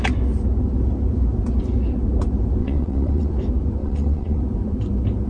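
A steady low rumble with a few faint, short clicks.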